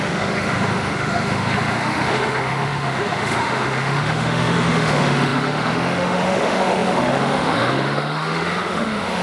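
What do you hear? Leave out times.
Toyota Hilux 3.0 turbo diesel engine working the truck over rock ledges, its revs rising and falling again and again as it crawls.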